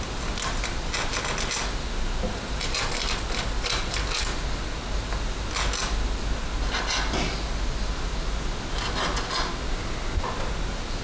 Poznan, Mateckiego street, kitchen - wall drilling & sandwich making duet
recording in the kitchen. neighbors doing renovations, drilling holes, hammering and chiseling on the other side of a wall. groceries unpacking and making a sandwich sounds on our side.